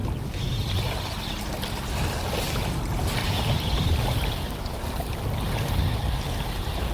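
Small waves lapping and washing on a sandy shoreline, with a steady low rumble of wind on the microphone.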